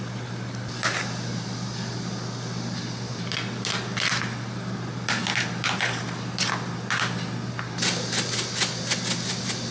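Light kitchen handling sounds: a single sharp click about a second in, then scattered clicks and taps as natto is scraped from a plastic tray onto a split baked sweet potato. Near the end comes a quick run of small ticks, about five a second, as a spice shaker is shaken over it.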